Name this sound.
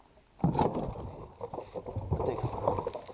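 fish splashing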